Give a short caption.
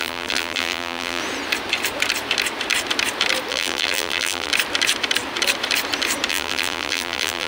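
Small plastic toy water pistol pumped rapidly by its trigger, squirting short jets.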